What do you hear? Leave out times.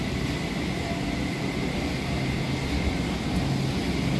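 Running noise inside the carriage of an NS SGMM sprinter electric train travelling at speed: a steady rumble with a low hum and a faint high whine that sinks slightly in pitch.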